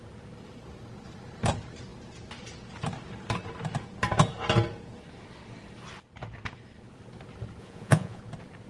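Knocks and clatter of a metal loaf pan being handled and tipped over a wire cooling rack to turn out freshly baked loaves of white bread, in irregular bursts with one sharp knock near the end.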